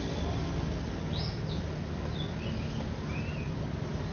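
A few short bird chirps over a steady low rumble of background motor noise.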